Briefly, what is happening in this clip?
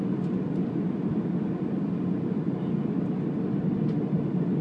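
Steady cabin roar of an Airbus A320 descending on approach: engine and airflow noise heard from inside the cabin over the wing, a low, even rumble with no change in level.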